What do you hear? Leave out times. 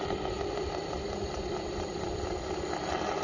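Engine-like running sound of RC scale construction models, a 6x6 truck and a hydraulic wheel loader, as the loader works onto the trailer: a steady drone.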